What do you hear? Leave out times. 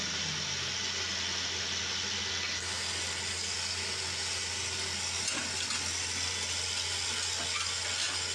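Pickup truck engine running steadily as it drives through shallow muddy water, with a constant hiss of noise over the hum.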